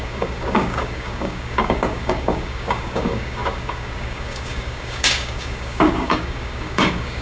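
Irregular clicks and taps of a screwdriver and hands working screws out of a TV's plastic back cover, with a sharper knock about six and a half seconds in. A steady low hum runs underneath.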